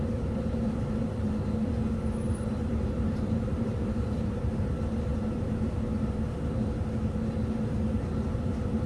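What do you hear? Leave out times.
Steady running hum inside the cab of an EF63 electric locomotive as it rolls slowly: a low drone with a few held tones that do not change.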